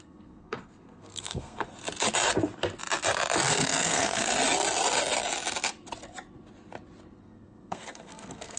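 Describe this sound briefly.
Paper lid of an instant ramen cup being peeled back.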